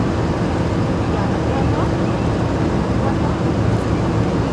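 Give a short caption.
Steady hum of an idling vehicle engine, with a constant low tone and faint, brief voices over it.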